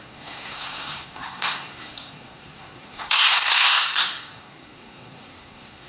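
Retractable tape measure's cloth tape being pulled out of its small round case: a short pull about half a second in, two light clicks, then a longer, louder pull a little after three seconds in.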